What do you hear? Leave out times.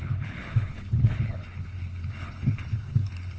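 Open-water noise aboard a fishing kayak: wind and chop against the hull and microphone.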